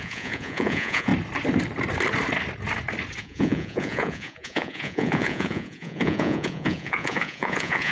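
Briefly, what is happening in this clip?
Flat natural stone slabs clattering and knocking against each other as they are lifted off a stack and thrown down onto a pile, in irregular knocks throughout.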